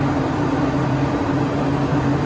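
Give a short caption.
Steady cockpit noise of an Embraer ERJ-145LR regional jet in flight: a constant rush of air with a low, even hum underneath.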